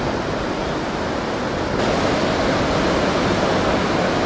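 Steady rush of heavy surf: large waves breaking and whitewater churning, a little louder from about two seconds in.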